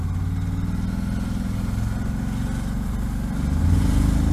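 Ducati Multistrada's V-twin engine running under way, heard from the rider's position. The engine runs steadily, then grows louder about three seconds in.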